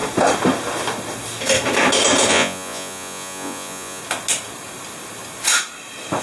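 Light clicks and taps: a quick run of them about one and a half seconds in, then a few single clicks spaced out.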